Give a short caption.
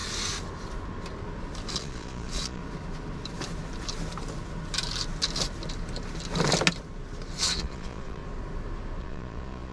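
Steady low hum and rumble inside a stationary Amtrak Viewliner II sleeping car, with a faint steady whine. Over it come scattered clicks and knocks and brief rustles as the roomette's sliding door latch is worked and its curtains are drawn across.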